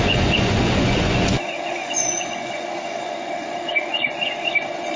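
A steady hiss that cuts off abruptly about one and a half seconds in, then faint outdoor birdsong: a few short, high chirps from small birds, with a small cluster of them near the end.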